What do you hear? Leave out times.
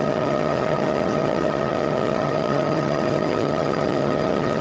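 Steady engine drone of an aircraft in flight, heard from inside the cabin, with a constant high whine held over it.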